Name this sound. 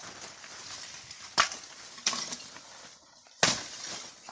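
charcoal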